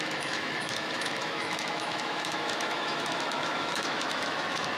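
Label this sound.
model train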